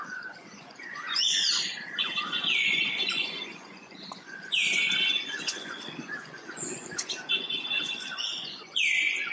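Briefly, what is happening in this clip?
Repeated short, high chirps that fall in pitch, scattered irregularly over a steady faint high hum.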